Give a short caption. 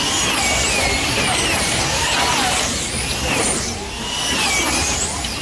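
Wing slot cars racing around a large slot car track: their small electric motors whine, the pitch rising and falling again and again as cars pass one after another, over a constant hiss.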